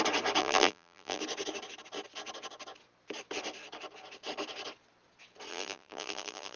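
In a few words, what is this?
pen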